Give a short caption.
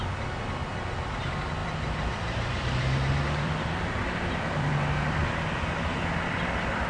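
Steady outdoor traffic noise with a low engine hum.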